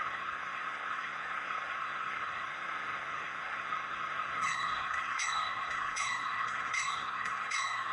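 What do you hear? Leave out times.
DCC sound decoder in an HO-scale SD45T-2 model locomotive, heard through its small onboard speaker: the diesel engine sound idles steadily.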